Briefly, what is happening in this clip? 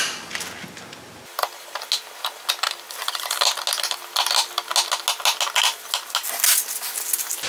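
A screwdriver driving in the screws of an electrical receptacle box's cover plate: a few scattered knocks as the cover is fitted.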